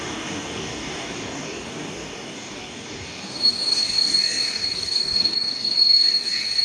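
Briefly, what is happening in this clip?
ER9M ten-car electric multiple unit running past with a steady low rumble.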